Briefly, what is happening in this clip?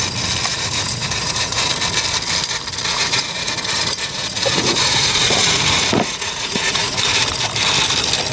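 Wilesco D36 toy steam roller running over loose stone chips.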